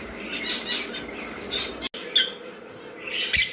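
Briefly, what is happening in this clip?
Pet budgerigars warbling and chattering in their cage, a dense run of short chirps.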